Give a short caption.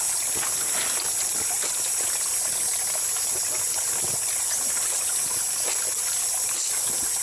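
Shallow stream trickling steadily over pebbles, with occasional small splashes and drips from soapy laundry being wrung and handled in a basin.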